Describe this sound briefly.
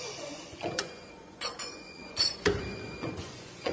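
Automatic CNC tube chamfering and boring machine working through its cycle.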